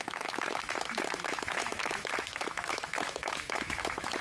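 A small audience applauding, its separate hand claps quick and irregular.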